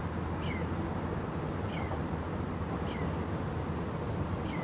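A bird giving four short calls, each sliding quickly down in pitch, about one every second and a quarter, over a steady low rumble.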